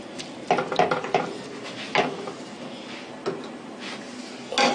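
Plastic spatula scraping and tapping against a non-stick frying pan while breaking up ground beef, in scattered strokes with a louder knock near the end.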